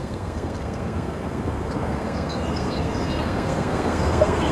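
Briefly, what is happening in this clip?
A river rushing over stones, fading in from silence and growing steadily louder, with birds chirping now and then above it.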